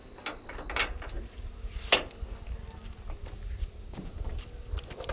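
Scattered clicks and knocks as the strap and metal hook of an electric come-along are handled and pulled out; the loudest is a sharp knock about two seconds in. The come-along's motor is not running.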